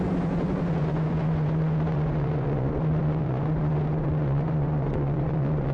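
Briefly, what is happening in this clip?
Motorcycle engine running hard at nearly steady revs.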